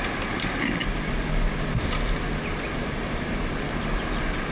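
Plastic sit-on-top kayak being manoeuvred with its paddle, water sloshing around the hull, with a couple of light knocks about one and two seconds in, over a steady hiss of wind on the microphone.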